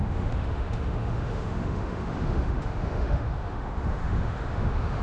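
Steady city street traffic noise: cars passing, with tyre and engine noise blending together.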